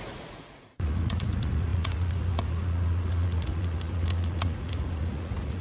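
Wood campfire crackling in a steel fire ring: sharp pops and snaps every second or so, over a steady low hum. Before that, about half a second in, the outdoor background fades almost to silence.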